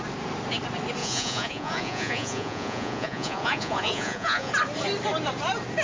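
Tour boat's engine running steadily while underway, a constant low drone with wind and water noise over it.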